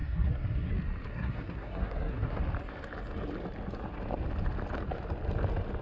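Polygon Siskiu T7 full-suspension mountain bike rolling downhill over loose rocky gravel: knobby tyres crunching on stones, with a steady stream of small clicks and knocks from the bike over the rough ground. Wind buffets the microphone throughout.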